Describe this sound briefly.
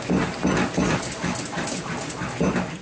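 Wooden spoon stirring thick chocolate pudding in a saucepan: a steady run of faint, wet scraping strokes against the pan.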